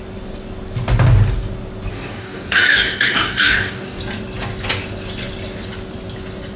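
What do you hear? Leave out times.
Light clinks and knocks of small metal and glass items being handled and set down on a countertop: a metal measuring cup and scoop and glass jars, in a few short clusters.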